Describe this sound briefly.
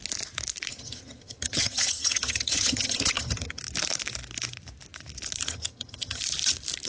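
Foil Pokémon booster pack wrapper being torn open and crinkled.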